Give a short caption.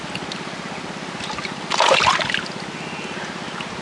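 Shallow muddy water sloshing and splashing in irregular bursts as hands work inside a bamboo plunge-basket fish trap.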